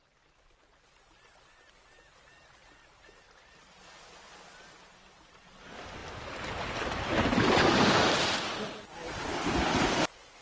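Ocean surf washing onto a beach: a faint wash that swells to a loud surge of breaking water about seven seconds in, then cuts off abruptly near the end.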